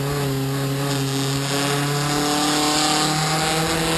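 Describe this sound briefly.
Race car's engine heard from inside the cockpit, running hard at high revs.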